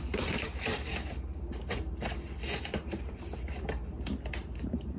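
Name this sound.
cat food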